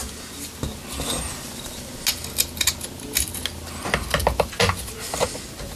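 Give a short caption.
Hex keys working the housing screws of a Robinair two-stage vacuum pump during teardown: irregular metallic clicks, clinks and knocks of tool and parts being handled.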